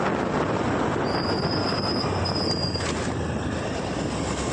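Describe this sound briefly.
Wind rushing over the microphone of a moving Honda Activa scooter, with its single-cylinder engine running underneath.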